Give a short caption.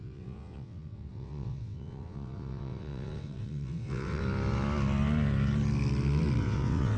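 Dirt motorcycle engine revving hard as it passes on a flat track, its pitch climbing and dropping back several times with the throttle and gear changes.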